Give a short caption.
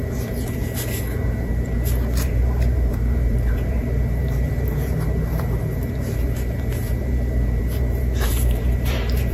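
Steady low room hum, with faint soft clicks and rustles of pinked-edge cotton charm squares being leafed through one by one.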